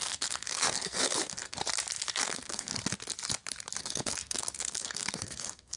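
Foil trading-card pack wrapper crinkling and tearing as it is ripped open: a dense crackle that stops about five and a half seconds in.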